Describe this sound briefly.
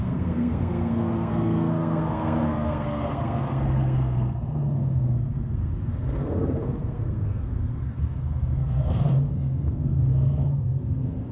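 Ford Mustangs and other vehicles driving past one after another, each engine note swelling and fading as it goes by, over a steady low engine drone.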